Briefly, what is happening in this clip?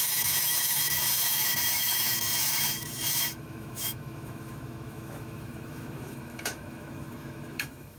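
AMMCO brake lathe's cutting bits taking a rough cut across a large spinning brake rotor: a steady scraping hiss with a high ringing tone and no chatter, because the tooling is damping the vibration.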